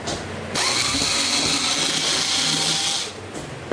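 Electric screwdriver running steadily for about two and a half seconds as it backs out a screw, starting a little under a second in and stopping just after three seconds.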